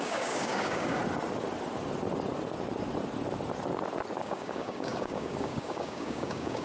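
City traffic and road noise heard from a moving bicycle, dense and steady, with many small rattles and knocks; a whoosh falls in pitch about half a second in.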